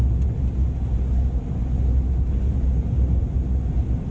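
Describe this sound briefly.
2007 Scania R480 truck's inline six-cylinder diesel running under way, a steady low rumble with road noise.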